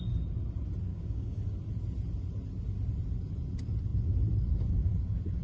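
Steady low rumble of a car driving along a road.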